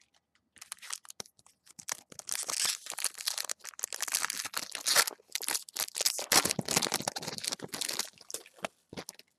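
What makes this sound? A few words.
card pack wrapper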